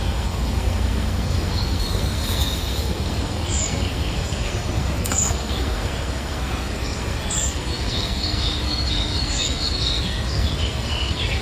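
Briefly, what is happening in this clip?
Outdoor background noise with a steady low rumble, and birds chirping now and then.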